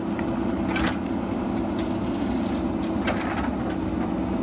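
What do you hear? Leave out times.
JCB backhoe loader's diesel engine running steadily under load, with irregular knocks and cracks as the bucket scrapes and breaks into rock.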